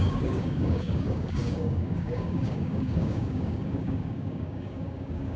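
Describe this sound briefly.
Historic tram running along its track, heard from on board.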